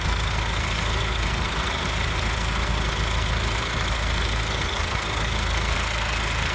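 John Deere 2555 tractor's three-cylinder diesel engine idling steadily while it holds a suspended load.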